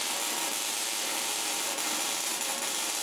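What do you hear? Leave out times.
Electric arc welding on the steel door frame of a Land Rover Defender 110.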